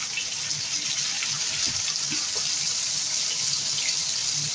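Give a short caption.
Steady sizzling hiss of a chicken, potato and carrot stew cooking in a pan on low heat, with a few light knocks and scrapes of a spoon and wooden spatula as tomato paste is worked in.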